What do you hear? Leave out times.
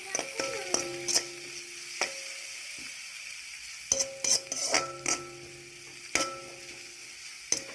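Onions, garlic, dried chillies and curry leaves sizzling in hot oil in a large metal wok, with a metal spoon stirring and knocking against the pan. Several knocks leave the wok ringing briefly.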